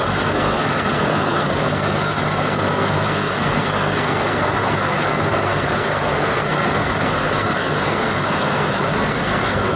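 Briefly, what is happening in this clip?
BK 117 rescue helicopter standing on the ground with its twin turbine engines and main rotor running, a steady loud whine and rotor hum that holds the same pitch throughout, before lift-off.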